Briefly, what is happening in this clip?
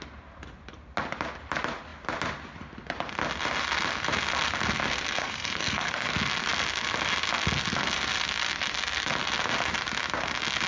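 Fireworks display.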